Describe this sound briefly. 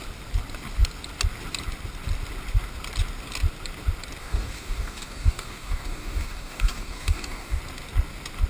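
Dog sled running over snow: a steady scraping hiss from the runners.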